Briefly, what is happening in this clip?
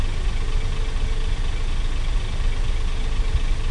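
Scania truck's diesel engine running steadily, a low even drone with no change in revs.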